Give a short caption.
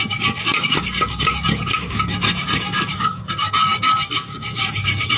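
A thin metal tool scraping moss and old crust off the outside of an old clay flower pot in rapid, repeated rasping strokes.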